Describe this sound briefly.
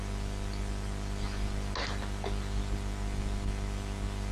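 Steady low electrical hum, mains hum in the recording chain.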